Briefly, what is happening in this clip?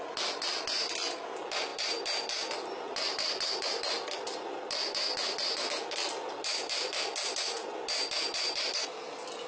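Hand hammer striking hot steel on an anvil in quick runs of blows, with a clear ringing from the anvil, thinning to scattered taps.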